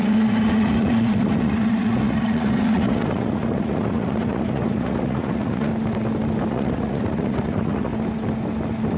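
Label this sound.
engine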